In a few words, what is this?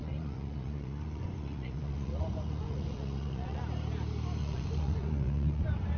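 tractor engine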